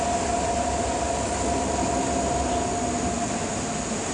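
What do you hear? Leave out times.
Water taxi's engine running steadily under way, with water rushing past the hull.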